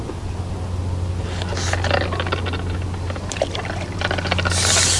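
Water trickling and splashing, with small clicks and knocks of handling. It starts about one and a half seconds in and builds to a louder pouring rush near the end.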